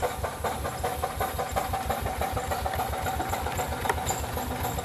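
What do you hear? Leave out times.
5/8-scale Wood Brothers 22-70 steam traction engine running under way, its exhaust beating out a fast, even chuff with some steam hiss. It grows steadily fainter as it pulls away.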